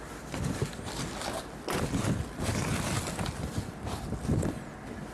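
Unpacking noises: rustling of packing material, with several dull thumps and knocks as the subwoofer and its wrapping are handled. The loudest thump comes just before the end.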